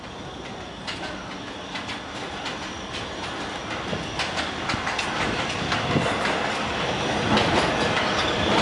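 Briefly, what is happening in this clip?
New York City Subway R188 train arriving and braking to a stop. It grows steadily louder as it approaches, with wheels clicking over the rail joints throughout. As it slows, high electric whining tones glide down in pitch, with wheel squeal along the rails.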